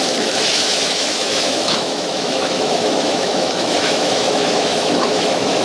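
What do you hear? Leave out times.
Stir-frying in a steel wok over a high-powered gas burner: a steady loud sizzle and hiss of food and liquid in the hot wok, with the burner's flame running underneath. A metal ladle scrapes and clatters against the wok, and the sound breaks off briefly a couple of times.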